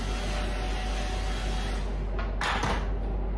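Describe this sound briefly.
Small handheld battery electric fan running, a steady whir of blowing air.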